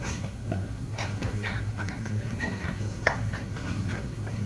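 Shiba Inu puppies play-wrestling on a rug: faint scuffling and small puppy noises, many short sounds scattered through, with one sharper knock about three seconds in.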